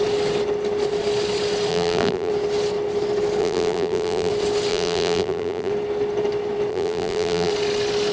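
Harbor Freight 34706 wood lathe running with a steady tone while a hollowing tool cuts inside a spinning olivewood bowl, a scraping hiss that swells and eases as the tool works the soft wood.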